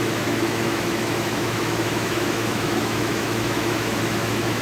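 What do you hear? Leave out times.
Steady hum and rushing noise inside an R160B Siemens subway car, with a constant low hum under an even wash of noise.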